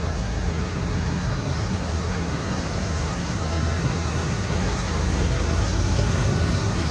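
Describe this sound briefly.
Norfolk Southern diesel locomotives and train approaching and passing.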